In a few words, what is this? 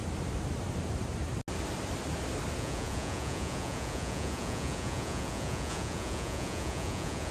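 waterfall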